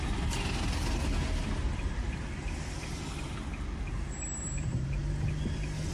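Car cabin noise during a slow left turn: steady low engine and road rumble, with a faint regular ticking about three times a second from the turn signal. A brief high beep sounds about halfway through.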